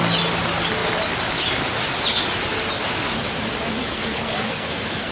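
Small birds chirping in many short, high calls over a steady background hiss.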